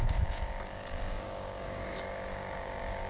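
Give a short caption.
Steady hum from nearby construction machinery.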